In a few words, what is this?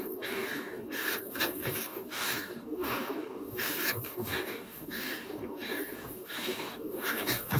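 rustling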